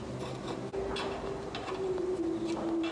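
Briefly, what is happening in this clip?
Scattered metallic clicks of a spanner working the clutch linkage adjuster nut as it is tightened, over a faint, slowly wavering low tone.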